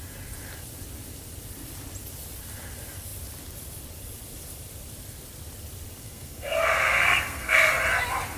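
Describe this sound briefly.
Beagles baying in the distance while running a rabbit: faint scattered bays.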